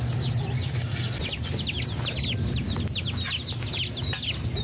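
Chicks peeping, a fast run of short, high, falling chirps several times a second, over a steady low rumble.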